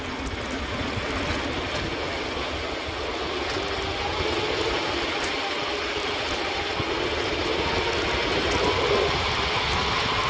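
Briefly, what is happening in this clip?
Vehicle driving along a road: steady engine and road noise that slowly grows louder, with a faint whine rising in pitch as it gathers speed.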